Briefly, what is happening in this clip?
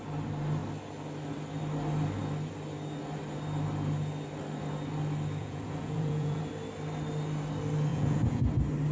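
Candy front-loading washing machine humming as its drum tumbles wet bedding through water.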